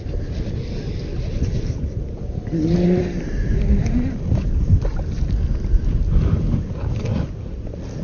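Wind buffeting the microphone, a steady gusty low rumble, with a short vocal sound about two and a half seconds in.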